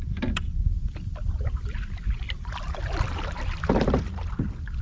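Kayak paddle strokes: the double-bladed paddle dipping and pulling through the water with splashes and drips, the biggest splash about four seconds in. A steady low rumble runs underneath.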